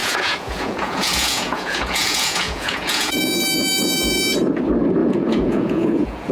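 Wooden table panels clattering as they are fitted together, then a round convection kerosene heater's igniter buzzing for about a second, and the burner catching with a steady rushing sound.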